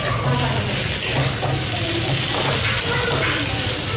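Food sizzling in a frying pan, with a few sharp clicks of a utensil against the pan as it is stirred.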